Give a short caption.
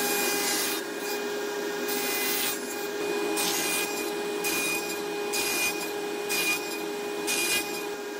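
Table saw running with a steady hum while a board is pushed over the blade again and again, nibbling out the waste of a half lap joint in a rapid series of short cuts.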